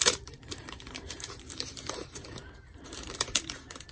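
Small plastic packet crinkling and rustling in the hands as thin wood veneer pieces are worked in it, in short irregular bursts with a few sharper clicks.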